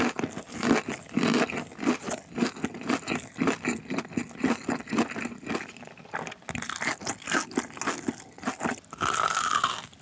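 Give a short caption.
Close-miked crunchy biting and chewing of a Korean potato corn dog, a hot dog coated in fried diced potato cubes.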